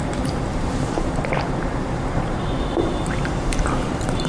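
A person drinking water: faint swallowing and a few small clicks over a low room hum.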